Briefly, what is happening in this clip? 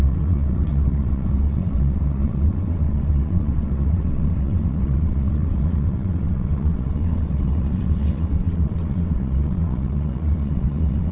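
Steady cabin noise inside an Airbus A319 descending on approach to land: a low rumble of the jet engines and airflow with a steady hum running under it.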